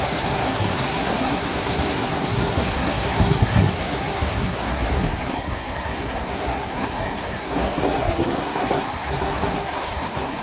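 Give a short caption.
Rushing water of a rocky mountain stream, a steady whitewater rush as it tumbles over boulders.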